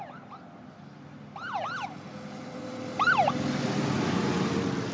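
Short siren whoops, each a quick rise and fall in pitch, repeated several times and loudest just before three and a half seconds in. Then a pack of motorcycles passes at highway speed, their engines swelling about three and a half seconds in and fading toward the end.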